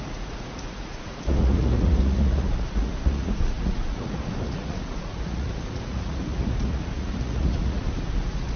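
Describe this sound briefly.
Heavy rain falling steadily in a thunderstorm, with thunder.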